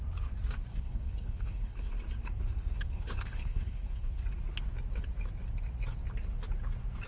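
Two people biting and chewing a fried chicken sandwich and waffle fries, with small crunches and wet mouth clicks scattered throughout over a low steady rumble.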